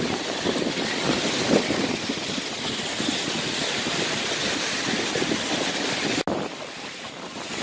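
Wind buffeting the microphone over the steady wash of surf on the shore. The sound drops out for an instant about six and a half seconds in and stays a little quieter afterwards.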